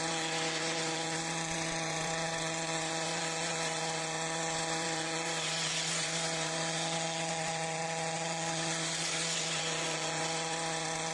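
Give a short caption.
Long-reach pole hedge trimmer running at a steady pitch while trimming the hedge top.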